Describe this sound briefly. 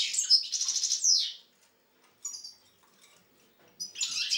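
Caged European goldfinch singing: high twittering phrases with fast trills, broken by short pauses.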